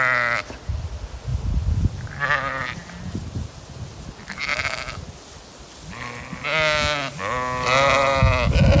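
Zwartbles sheep bleating, about six separate wavering calls from several animals. Bursts of low rumbling noise come in between, the loudest a little before the end.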